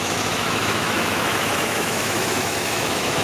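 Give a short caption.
A line of vintage tractors, a John Deere and a Massey Ferguson among them, driving past one after another, their engines running steadily with a slight swell and fade as each one goes by.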